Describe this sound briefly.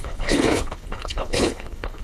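A person slurping and chewing spicy instant noodles.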